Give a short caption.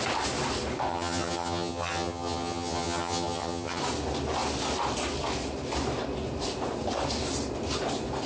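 Foam darts being pushed by hand into Nerf blasters' drum and magazine: scattered light plastic clicks and rattles at an uneven pace.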